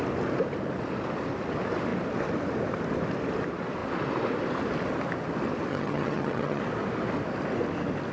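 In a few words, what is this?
wind and water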